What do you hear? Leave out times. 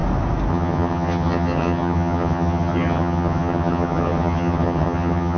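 Steady, loud cabin noise inside a Boeing 777-200ER in flight: a continuous roar of airflow and engines, heaviest in the low range, with no changes.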